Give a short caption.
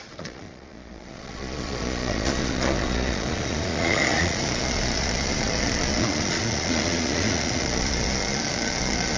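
Okuma MC-5VA vertical machining centre running.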